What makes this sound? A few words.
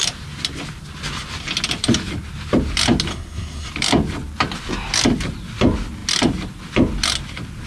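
ratchet wrench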